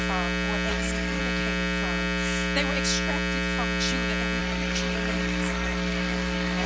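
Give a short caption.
Steady electrical mains hum, a dense stack of unchanging tones, with faint indistinct voices buried beneath it.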